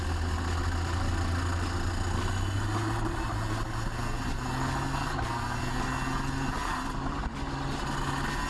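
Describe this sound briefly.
Racing go-kart's two-stroke engine running at race speed, its note climbing and dropping over and over as the kart accelerates out of corners and brakes into them.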